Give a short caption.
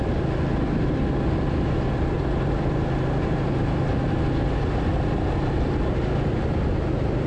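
Royal Enfield Meteor 350's single-cylinder engine and exhaust running under way at cruising speed, heard from the saddle with a steady rush of wind and road noise.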